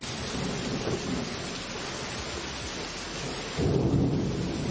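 Heavy storm rain and wind, a dense steady hiss that starts suddenly, with a louder, deeper rumble swelling about four seconds in.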